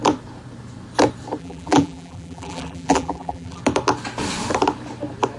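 Silicone pop-it fidget toy being pressed with the fingers: about ten sharp, irregularly spaced pops, with two short rustles from fingers sliding on the silicone.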